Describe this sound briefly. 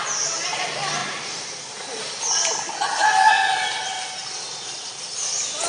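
Birds chirping, with short high notes again and again, mixed with a few longer wavering animal calls.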